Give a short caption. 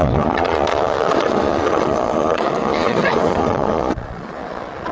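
Skateboard wheels rolling over concrete, a steady rumble broken by sharp clacks of the board.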